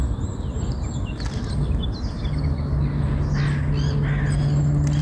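Birds calling around a pond, many short high chirps scattered throughout, over a low rumble. A steady low hum sets in about halfway through and grows louder toward the end.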